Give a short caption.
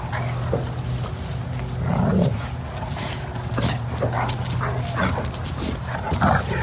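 Great Danes, an adult and a five-month-old puppy, wrestling in play, with short scattered dog vocalisations.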